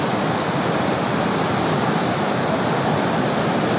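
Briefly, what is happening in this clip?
Ocean waves breaking and whitewater washing, a steady, even rush of surf with no single crash standing out.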